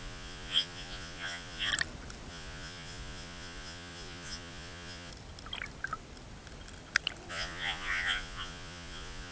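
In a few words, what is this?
underwater clicking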